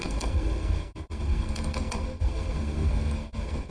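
Computer mouse clicking: a quick run of about three clicks at the start and another run of about three about halfway through, over a low steady hum.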